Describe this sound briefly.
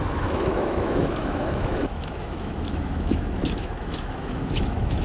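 Wind rushing over a chest-mounted action camera's microphone during a bicycle ride, with tyre and road noise and car traffic.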